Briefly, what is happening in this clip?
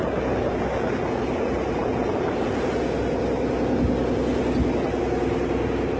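A ferry's engine running steadily, heard from the deck as a droning hum.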